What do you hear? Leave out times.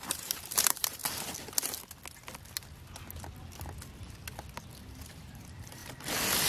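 Dry leaves, grass stalks and twigs rustling and crackling in undergrowth.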